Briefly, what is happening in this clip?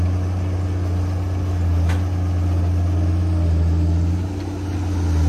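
A John Deere skid steer loader's diesel engine running steadily up close.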